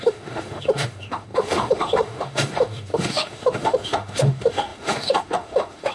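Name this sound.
chicken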